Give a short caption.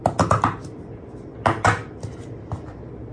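Small 3D-printed plastic mechanism clicking as it is worked by hand.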